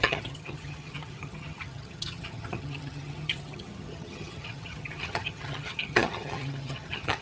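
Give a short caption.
Close-up chewing and mouth sounds of a man eating pasta, with a metal fork clicking and scraping against plastic takeout containers in many short, irregular clicks over a steady low hum.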